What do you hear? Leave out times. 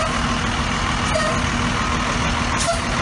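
Diesel engines of heavy fire apparatus, a fire department bus and truck, running with a steady drone.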